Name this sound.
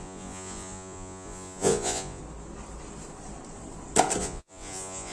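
mixer jar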